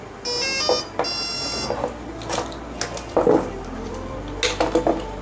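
Brushless ESC power-up beeps sounded through its A2212 outrunner motor as power is connected: a short run of stepped tones, then a longer steady beep. These are followed by plastic clicks and rattles as connectors and a servo tester are handled.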